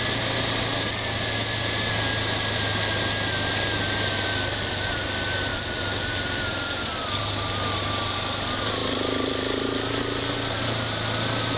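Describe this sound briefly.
Vehicle engine running steadily while driving along a dirt road.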